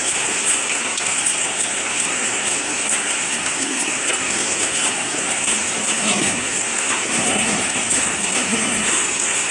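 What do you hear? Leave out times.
CHLB CB-450XWS flow-wrapping packing machine running: a steady dense hiss with a fine rattle of many small clicks from its belt and mechanism.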